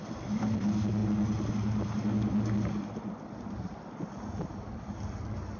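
Chevy 350 small-block V8 of a 1950 Chevrolet Fleetline driving past at low speed and pulling away. Its exhaust note holds steady for a couple of seconds, then drops in loudness as the car moves off.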